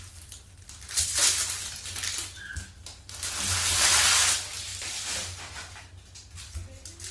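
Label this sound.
card pack wrapper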